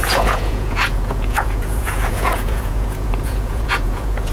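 Pages of a spiral-bound paper manual being turned and handled: soft rustles and a few light ticks at irregular moments.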